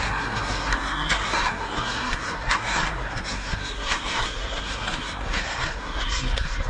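A runner's footfalls on an asphalt road, a few steps a second, over a steady low outdoor rumble, with a few short falling chirps now and then.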